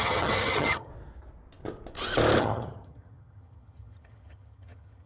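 Makita 18V cordless drill running for about a second, a steady whine as the bit bores through the thin steel flashing and shed gable. A shorter, louder rushing burst of noise follows about two seconds in.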